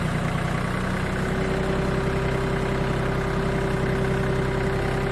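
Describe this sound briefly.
Branson 2515 compact tractor's diesel engine running steadily while it moves a roof truss slung from the front-loader boom pole.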